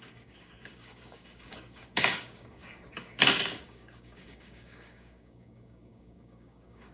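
Colored pencils scratching and rubbing on paper, faint, with two louder rubbing strokes a little over a second apart about two seconds in.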